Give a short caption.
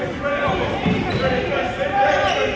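A basketball being dribbled on a hardwood gym court during play, in a large, echoing gym, with voices calling out over it.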